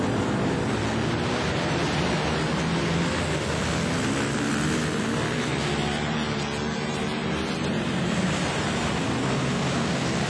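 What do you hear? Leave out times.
Several dirt-track racing motorcycle engines running together, their pitch rising and falling over and over.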